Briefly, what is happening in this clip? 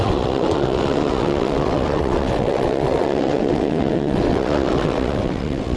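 Surf washing up the beach in repeated surges of foaming water.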